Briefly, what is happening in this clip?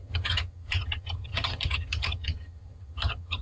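Typing on a computer keyboard: runs of quick keystrokes with short pauses in between.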